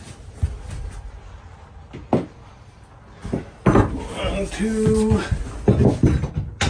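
Irregular knocks and thumps of a person kneeling and shifting about on an OSB plywood floor, more frequent in the second half, with a brief held tone about halfway through.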